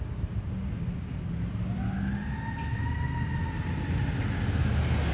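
Fire ladder truck's siren wailing in the distance, one slow rise and fall starting about one and a half seconds in, over a steady low engine and traffic rumble that grows louder near the end.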